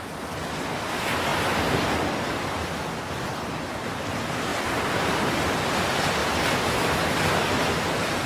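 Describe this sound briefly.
Ocean surf breaking on the shore.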